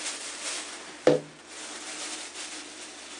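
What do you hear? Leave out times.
Clinks and clatters like dishes and utensils being handled.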